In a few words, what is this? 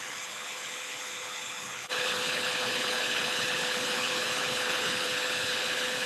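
heat gun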